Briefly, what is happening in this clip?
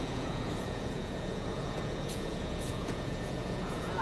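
Steady hum of a large indoor sports hall with faint distant voices, and a few sharp, short knocks.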